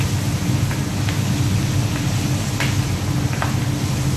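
Sliced onions frying in hot oil in a pan, a steady sizzle, with a few light clicks as a wooden spoon stirs them against the pan, over a low steady hum.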